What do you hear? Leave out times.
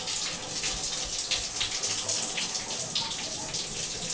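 A stream of water splashing onto a Sharp air conditioner's plastic-framed mesh air filter as fingers rub it, rinsing out the dust. It makes a steady hiss with small splashes throughout.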